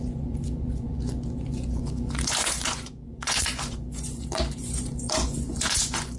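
Thick, glossy clear slime with foam beads being stretched, pressed and pulled apart by hand, making a series of sharp pops and crackles starting about two seconds in, roughly one a second.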